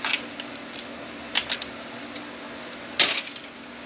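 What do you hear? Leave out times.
Irregular metallic clinks and taps of hand tools and parts during the teardown of a 6T45E automatic transmission.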